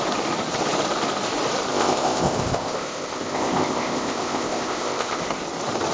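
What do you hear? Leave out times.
Skis hissing and scraping steadily over snow, with wind buffeting the microphone and the sound swelling and easing as the skier moves.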